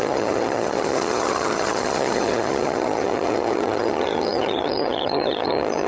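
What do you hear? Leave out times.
Outdoor nature ambience fading in: a steady rushing noise like wind through vegetation.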